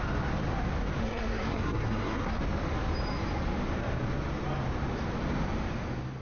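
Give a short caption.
Steady road traffic noise from a city street.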